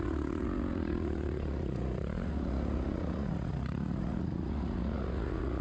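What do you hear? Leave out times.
Dirt bike engine running under load, its pitch rising and falling again and again as the throttle is opened and closed.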